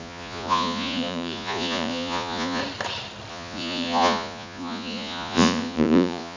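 Grass carp and banana flower sizzling in a metal wok, with several sharp clinks of a spoon against the pan, the loudest two close together near the end.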